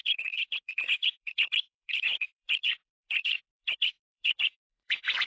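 Common quail calling: a quick run of short, sharp, high calls, about two a second, with silent gaps between them.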